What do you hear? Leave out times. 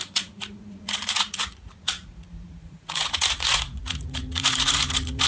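Plastic speedcubing puzzles (a 2x2 cube, a 3x3 cube and a skewb) being turned fast, giving bursts of rapid clicking and clacking with short pauses between. Puzzles knock down on the wooden desk between solves.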